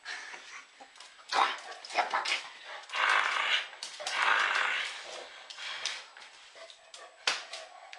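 A dog barking and yelping in excited play, in several short outbursts with gaps between.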